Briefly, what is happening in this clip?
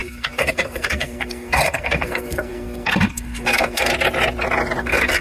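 Knockout on a steel electrical panel being worked loose with pliers and a screwdriver: a run of small metallic clicks, taps and scrapes of tool against sheet metal, with a faint steady hum underneath.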